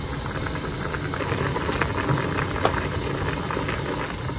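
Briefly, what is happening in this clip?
Spicy tteokbokki broth with rice cakes and fish cakes bubbling in a frying pan while a wooden spoon stirs it.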